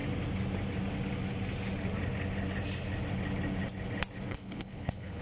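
Several sharp metallic clinks in quick succession, about four seconds in, from a wrench working a bolt on a boom truck's steel winch drum, over a steady low mechanical hum.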